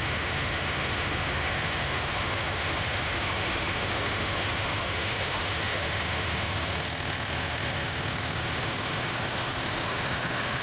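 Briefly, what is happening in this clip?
A Cummins ISB 5.9L inline-six turbodiesel running steadily on a test stand during a test run.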